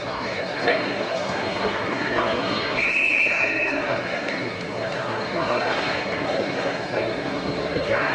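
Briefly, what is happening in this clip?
Whistle blasts in a large gym over a steady din of voices and shouting.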